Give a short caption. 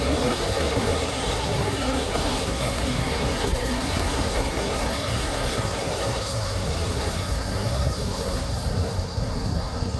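Electric davit winches running steadily, lowering an inflatable tender from the yacht's stern.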